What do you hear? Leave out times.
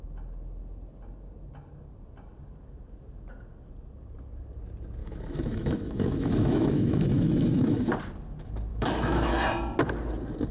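Skateboard wheels rolling on concrete, with sharp clacks of the board popping and landing.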